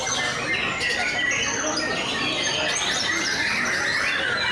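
Many white-rumped shamas (murai batu) singing at once: a dense, continuous tangle of overlapping whistled phrases that rise and fall in pitch.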